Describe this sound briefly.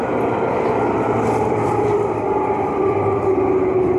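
Seibu New 101 series electric train's traction motors whining loudly over the running noise, the whine falling steadily in pitch as the train slows.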